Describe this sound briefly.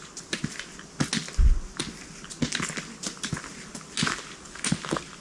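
Footsteps crunching through dry fallen leaves on a dirt track.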